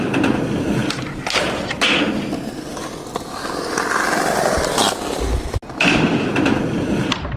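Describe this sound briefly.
Skateboard wheels rolling on concrete on repeated trick attempts, the rumble swelling and fading, broken several times by the board slamming and clacking down.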